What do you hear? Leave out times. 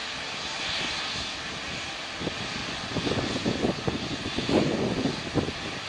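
Airbus A350-1000's Rolls-Royce Trent XWB turbofans heard as the airliner rolls along the runway: a steady jet rumble with a high whine.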